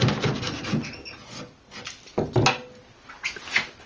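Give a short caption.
A homemade wooden rebate plane, its iron a bench chisel, cutting a rebate in softwood in repeated short strokes.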